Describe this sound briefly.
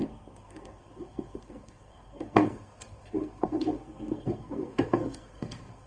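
Plastic K'nex rods and connectors clicking and snapping together by hand, with pieces knocking on a wooden tabletop: irregular, scattered clicks.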